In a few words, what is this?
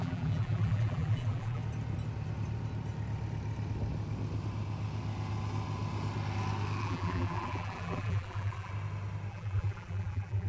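tractor engine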